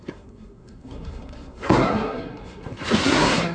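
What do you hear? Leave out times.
Sheet-metal panel handled at a finger brake: a knock and a click.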